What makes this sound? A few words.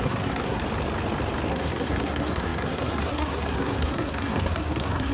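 truck engine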